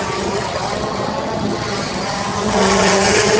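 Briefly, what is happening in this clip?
DJI Mavic 2 Pro quadcopter in flight, its propellers giving a buzzing whine whose pitch wavers up and down as the motors change speed through banking turns.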